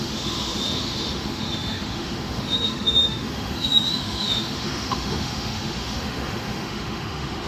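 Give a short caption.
Chevrolet Enjoy's engine idling steadily.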